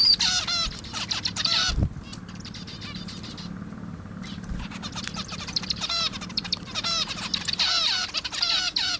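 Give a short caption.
Several zebra finches calling: quick flurries of short, nasal, beeping calls that overlap one another.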